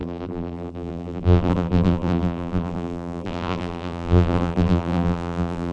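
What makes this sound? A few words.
thunderstorm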